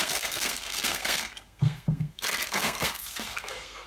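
Clear plastic bag crinkling in bursts as a small metal box is slid out of it, with a brief low thump about two seconds in.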